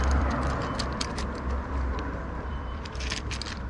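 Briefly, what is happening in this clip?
A cat chewing dry kibble close up, a quick run of small crunching clicks throughout. Behind it a vehicle passes in the street.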